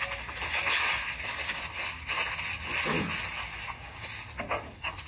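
Plastic wrapping rustling and crinkling as it is handled, in irregular bursts, the loudest about a second in.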